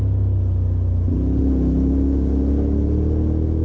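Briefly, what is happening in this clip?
Polaris RZR side-by-side's engine running under throttle, rising and falling in pitch several times as the machine is driven along a rough trail.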